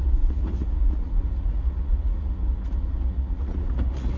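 Steady low rumble of a car heard from inside its cabin while it is being driven.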